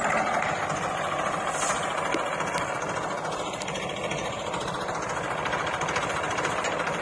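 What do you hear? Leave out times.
Tractor engine running steadily, driving a hitched threshing machine with a continuous mechanical hum.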